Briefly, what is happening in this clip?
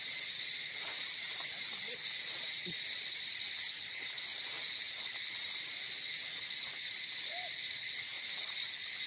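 Continuous high-pitched insect chorus, a steady droning buzz that does not change, with a few faint rustles and one brief faint call.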